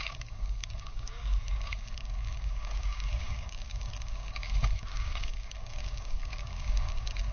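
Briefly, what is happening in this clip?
Wind buffeting a pole-mounted action camera's microphone as a snowboard slides through fresh powder: a steady low rumble with the hiss of snow underneath and a few brief scrapes.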